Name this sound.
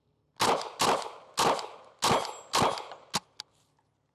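pistol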